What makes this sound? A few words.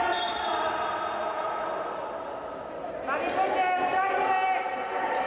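ball bouncing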